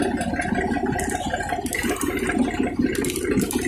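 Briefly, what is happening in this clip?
Seed drill running, a steady mechanical rattle with many small clicks.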